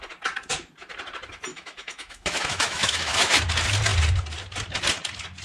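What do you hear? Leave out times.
Small metallic clicks of parts being handled.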